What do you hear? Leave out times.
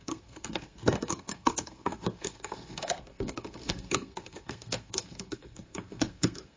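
Irregular light clicks and taps of a plastic Rainbow Loom hook against the loom's plastic pegs as rubber-band loops are lifted off the loom.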